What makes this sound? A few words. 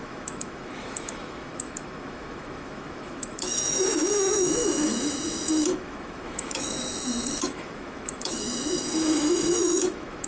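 conveyor motor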